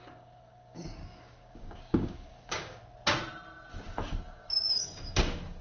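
A heavy bean pot being loaded into a wall oven: a series of clunks and knocks, one with a short metallic rattle of the oven rack, then the oven door shut with a thump about five seconds in.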